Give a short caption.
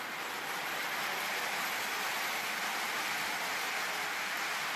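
Lionel O-gauge model trains running on the layout's track.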